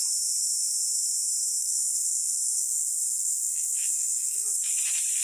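Steady, high-pitched drone of an insect chorus in the trees, even in level throughout.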